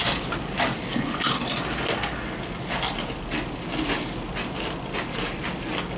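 Pringles Loud potato crisps crunching as they are bitten and chewed, with several sharp crunches in the first three seconds followed by softer, irregular chewing.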